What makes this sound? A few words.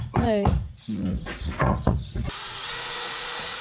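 hammer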